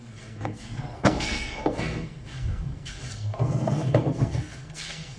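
Plastic clicks, scraping and rattling from a Nissan Note's exterior door handle being worked loose and pulled out of the door, with a sharp snap about a second in and further bursts of clicking and scraping after it.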